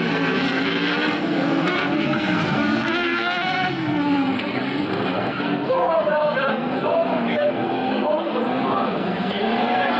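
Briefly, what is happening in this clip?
Several Spezialcross autocross buggies with engines over 1800 cc racing on a dirt track, their engines revving up and down in pitch as they accelerate, shift and pass.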